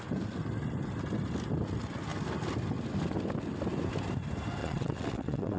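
Wind buffeting a phone microphone while riding a motorcycle, a loud, uneven rumble over the engine running. The rush drops away suddenly near the end.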